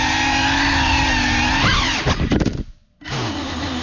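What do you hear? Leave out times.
FPV quadcopter's brushless motors and propellers whining steadily, heard from the drone itself.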